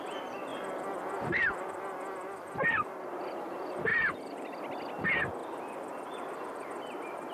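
Griffon vulture chick begging: four short cries, each bending in pitch, a little over a second apart, over faint high chirps in the background.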